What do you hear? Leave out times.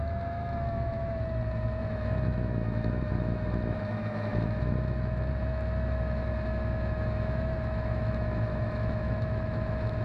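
Quadcopter's electric motors and propellers whining steadily in flight, heard from an action camera mounted on the drone's frame, the whine wavering slightly in pitch.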